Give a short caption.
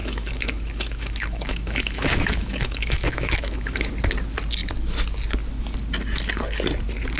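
Biting and chewing McDonald's donut sticks, close to the microphone, a run of small clicks broken by a few sharp, louder bites at irregular moments.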